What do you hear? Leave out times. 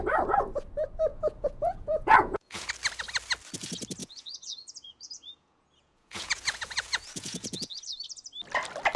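A run of different animals' calls.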